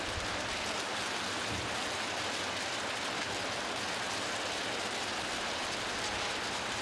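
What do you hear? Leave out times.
Heavy hail mixed with rain pelting the road, a dense steady hiss of hailstones and water.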